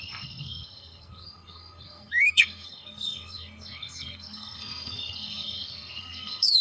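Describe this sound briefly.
Oriental magpie-robin singing.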